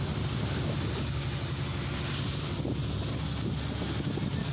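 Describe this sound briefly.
A fishing boat's engine running steadily while the boat is under way, with water splashing along the hull.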